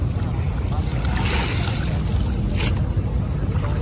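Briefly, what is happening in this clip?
Wind rumbling steadily on the microphone over small waves lapping at a shallow shoreline, with a few brief splashes as hands reach into the water to pick out litter.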